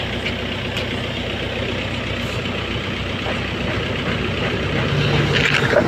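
Steady low mechanical hum, like an engine running nearby. Near the end it is joined by a few short, sharper hissing sounds as the matchstick heads catch and flare up.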